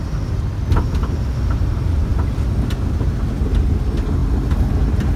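Diesel truck running on the road, heard from inside the cab: a steady low engine and road rumble with a few faint light clicks.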